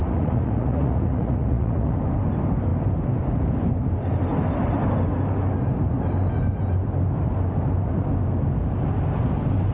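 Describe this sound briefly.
Steady drone of a car driving along the road: engine and tyre noise with a constant deep hum.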